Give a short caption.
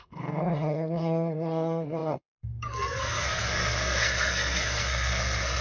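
Small dog growling in several long, wavering bouts with short breaks between them.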